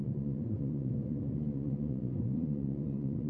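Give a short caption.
Jet airliner heard from inside the cabin during landing.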